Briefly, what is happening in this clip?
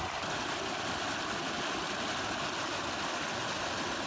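Stream water rushing over rock ledges and small cascades.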